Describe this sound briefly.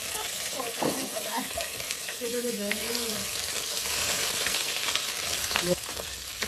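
Chunks of wild boar meat sizzling loudly in hot oil in a nonstick pan.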